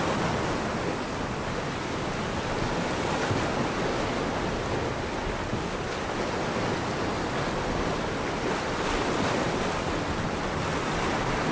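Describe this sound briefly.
Ocean surf.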